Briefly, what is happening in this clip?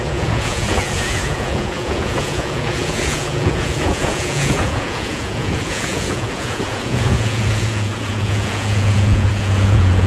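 Motor of an inflatable boat running steadily at speed over choppy water, with wind buffeting the microphone and water rushing past.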